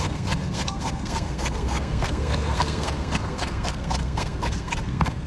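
Large kitchen knife chopping red onions on a wooden cutting board: fast, even knocks of the blade on the wood, about six a second, over a low steady rumble.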